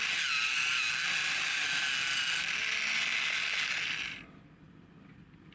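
Plastic toy jeep's geared motor whirring as its wheels spin freely in the air, with a wavering pitch; the whir stops about four seconds in, followed by a few faint clicks.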